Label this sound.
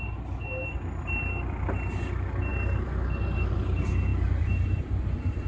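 reversing alarm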